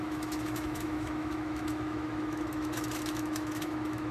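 Steady electrical hum, with a foil seasoning sachet crinkling as fingers squeeze and tap it, in short spells about half a second in and again around three seconds in.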